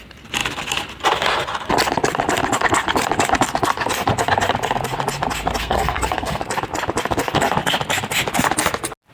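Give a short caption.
Thin plastic grow bags crinkling and rustling as hands handle them, in irregular spells.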